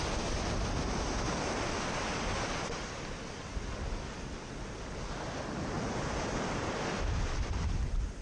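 Surf breaking and washing up a sandy beach, swelling twice, with wind buffeting the microphone near the end.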